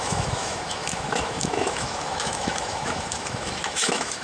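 Scattered short, sharp taps and clicks over a quiet outdoor background, the loudest a quick cluster of two or three knocks about four seconds in.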